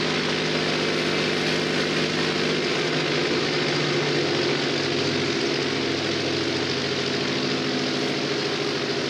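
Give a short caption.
A Zero Type 22 fighter's Pratt & Whitney radial engine and propeller running steadily on the ground at idle.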